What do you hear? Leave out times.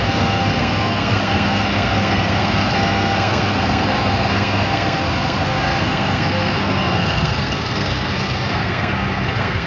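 A ship's diesel engine running steadily with a loud, deep drone.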